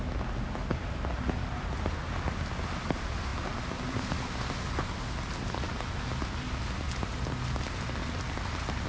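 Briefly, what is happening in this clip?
Heavy rain falling and pattering on surfaces, a dense steady hiss full of small drop ticks, over a low rumble of city traffic.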